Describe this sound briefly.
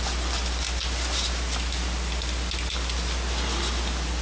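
Scattered small clicks and taps of metal and plastic as wire is hooked onto an electrical receptacle's screw terminal and worked with a screwdriver, about a dozen in all.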